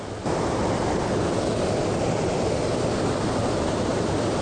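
Rushing water of a small mountain trout stream, a steady hiss. It gets suddenly louder about half a second in and holds level after that.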